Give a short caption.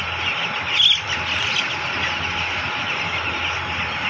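A large flock of 12-day-old broiler chicks chirping all at once in a dense, continuous chorus of high peeps, over a steady low machine hum.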